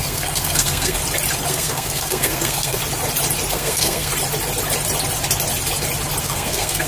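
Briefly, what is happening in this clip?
Aquarium aeration: a steady stream of air bubbles from an airstone rising and breaking at the water surface with a continuous trickling, fizzing sound and small pops, over a steady low hum.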